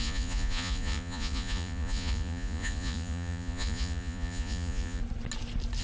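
Wooden chopsticks tossing and mixing sauce-coated somen and glass noodles with vegetables in a glass bowl. The mixing is wet and sticky, with frequent light clicks of the sticks against the bowl, a few sharper ones near the middle and end.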